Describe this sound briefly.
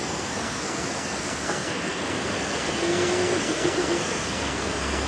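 Steady rushing noise of a rail station concourse heard from a moving escalator, with faint voices.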